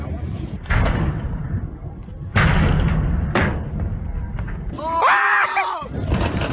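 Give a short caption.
Thuds and a sharp click on a concrete skatepark ramp.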